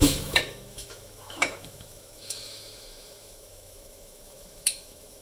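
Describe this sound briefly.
Sharp metal clicks and knocks as an aluminum injection mold block is taken out of a benchtop injection-molding jig and handled.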